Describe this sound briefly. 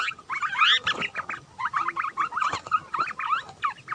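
A flock of small birds chattering.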